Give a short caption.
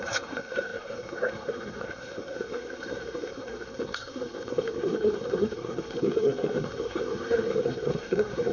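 Underwater ambience picked up inside a GoPro's waterproof case: a steady, muffled water noise with scattered faint crackles.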